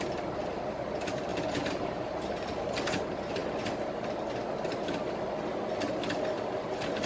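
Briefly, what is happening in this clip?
Cabin noise of a Scania K320IA bus cruising on a highway: steady running noise with a steady whine, and frequent light rattles and clicks from the interior.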